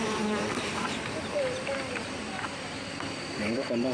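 Honeybees buzzing faintly around a wooden hive entrance, with single bees' flight tones wavering up and down in pitch as they fly past.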